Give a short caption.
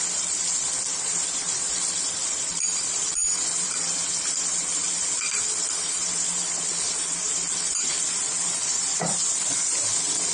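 Chicken curry with almond paste sizzling steadily as it fries uncovered over a raised flame in an aluminium handi, with a wooden spatula scraping and knocking against the pot as it is stirred.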